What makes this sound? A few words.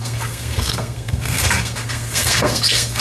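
cucumber scraping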